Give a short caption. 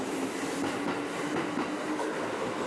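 Kintetsu 2680-series three-car electric train pulling out of the station.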